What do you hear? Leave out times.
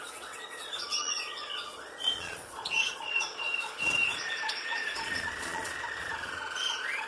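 Caged finches chirping and singing.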